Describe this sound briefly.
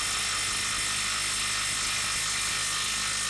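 DeWalt cordless impact tool hammering continuously under load, driving a long lag screw into a wooden log; a steady rapid impacting rattle with a constant whine.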